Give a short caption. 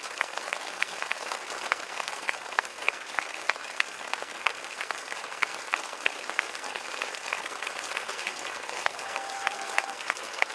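A large audience applauding, a dense steady clatter of many hands clapping.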